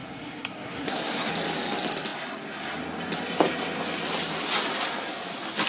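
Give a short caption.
Pickup truck engine running steadily at low speed as it pulls the rope that strips the hide off a deer carcass.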